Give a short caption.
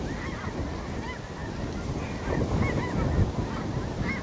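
A flock of geese honking.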